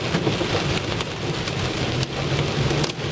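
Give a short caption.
Heavy rain and hail pelting a car's roof and windshield, heard from inside the car: a dense, steady hiss of rain shot through with many sharp clicks of hailstones striking.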